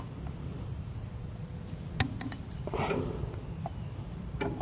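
A few faint, scattered metallic clicks of a small open-end wrench being handled at a tractor's diesel fuel filter housing.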